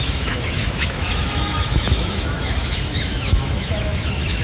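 Many birds chirping and calling at once, short quick notes overlapping, over a steady low rumble, with one soft knock about three and a half seconds in.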